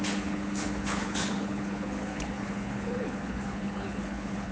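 Steady low machine hum holding two even tones, with three short hissy noises in the first second and a half.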